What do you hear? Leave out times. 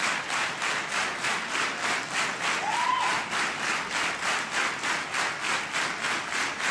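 Concert audience applauding after the show.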